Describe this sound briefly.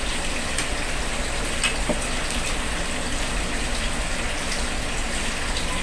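Steady background hiss with a few faint clinks of cutlery and dishes as a meal is eaten.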